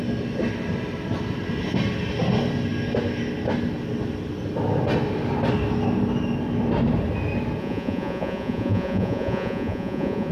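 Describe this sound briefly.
Mangala Lakshadweep Express passenger train running along the track, heard from aboard: a steady rumble of wheels on rail.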